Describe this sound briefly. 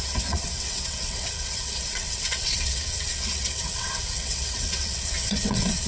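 Chef's knife chopping a green bell pepper on a plastic cutting board: irregular knocks of the blade on the board, a few of them sharper and louder.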